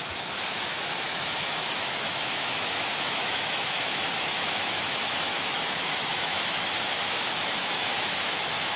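Steady rush of a fast-flowing mountain stream, a constant even roar that cuts off suddenly near the end.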